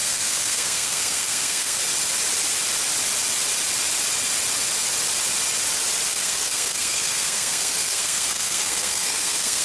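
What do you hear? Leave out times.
Steady loud hiss of analog video static, the white noise of a snowy, signal-less picture, with a few faint steady high whistles through it. It starts and stops abruptly.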